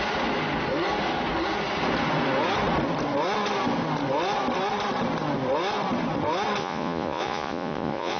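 Lamborghini Aventador's V12 engine revved hard over and over at standstill, its pitch rising and falling about once a second, with sharp pops as the exhaust backfires and spits flames.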